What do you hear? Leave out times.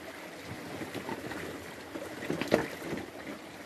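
Magic Mobility Extreme X8 power wheelchair's electric drive motors whining as it drives over a rough, stony gravel track, with the wheels and frame knocking and clattering over stones.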